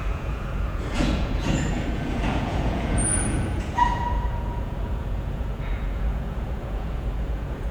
silent space within the empty congress centre space at tv tower, alexanderplatz berlin. sound of an elevator and hum of air conditioner, voices from outside.
Berlin, Germany, 21 May 2011, 21:10